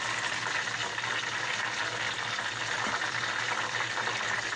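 Hot oil frying in a pan: a loud, steady sizzle with a fine crackle throughout.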